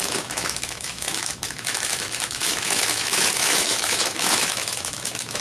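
Thin clear plastic bags crinkling as hands handle and open a bundle of small bagged diamond-painting drills: a continuous crackle of many quick crinkles that thins out near the end.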